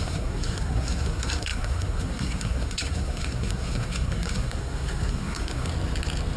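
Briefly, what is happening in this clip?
Small metal washers and lock nuts clicking against each other as they are sorted in the hands: scattered light clinks.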